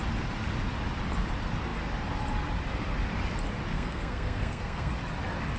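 City street ambience on a wet day: a steady wash of road-traffic noise, with faint, irregular light ticks over it.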